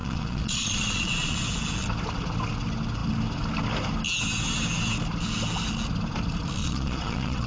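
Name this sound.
fishing reel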